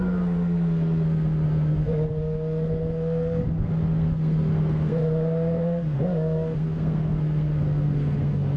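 Yamaha XJ6's 600 cc inline-four engine running at road speed under a rider, its pitch slowly sinking as the bike slows, with two brief revs about halfway through. Wind rushes over the microphone.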